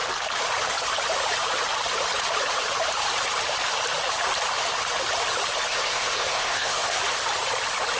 Zhonggua River, 埔里鎮成功里 - Brook
Brook, small stream
Zoom H2n Spatial audio
Nantou County, Taiwan, 14 July 2016